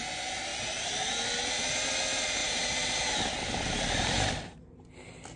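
Cordless drill with a 5/16 hex driver sinking a self-tapping screw into a metal bike frame, its motor whining steadily under pressure. The pitch dips briefly about three seconds in, and the drill stops about four seconds in.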